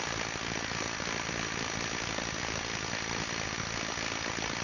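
Brushed Hart HPIW01 cordless impact wrench hammering steadily in forward, driving against a torque-test rig as its torque builds toward about 300 ft-lbs.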